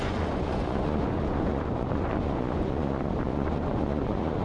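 Heavy wind buffeting the microphone of a moving motorcycle, with the steady drone of its engine and road noise underneath.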